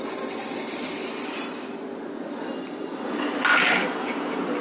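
Dry flattened rice flakes poured into a stainless steel mixer-grinder jar, a light, dry rustle lasting about two seconds. A single sharp clink follows a little past three and a half seconds in.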